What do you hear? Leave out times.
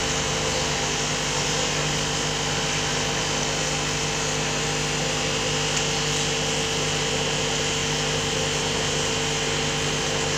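A steady electrical hum over a hiss, holding a few fixed tones without change.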